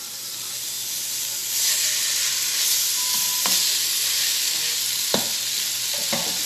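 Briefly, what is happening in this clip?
A slotted spatula stirs cooked chicken into stir-fried carrots and green capsicum in a pan, over a steady sizzle that grows louder as the food is turned. The spatula knocks against the pan several times.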